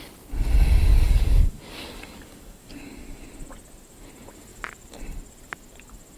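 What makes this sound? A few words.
microphone rumble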